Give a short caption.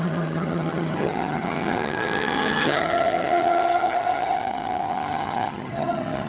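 Race car engines running on a circuit in several short clips, one after another. Tatuus F4 single-seaters' engine note rises and falls through upshifts and downshifts.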